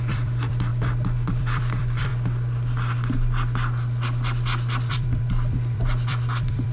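Pen stylus scratching over a Wacom graphics tablet in quick repeated strokes, several a second, over a steady low hum.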